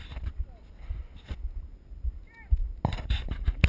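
Low rumble of wind on a head-mounted camera's microphone with faint distant voices. In the last second or so, loud rubbing and knocking as a hand handles the camera.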